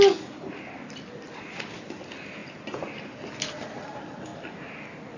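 Hand-eating sounds: fingers squishing rice and curry against a steel plate, with wet chewing, lip smacks and scattered soft clicks. A brief voiced sound just after the start is the loudest moment.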